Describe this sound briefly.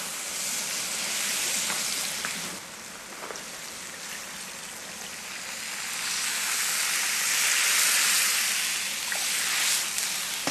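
Food frying in hot oil, a loud sizzling hiss that swells and fades.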